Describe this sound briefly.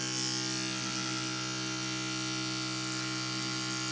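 Small DC-motor fan of a homemade battery table lamp running steadily, a constant electric hum with a higher whir.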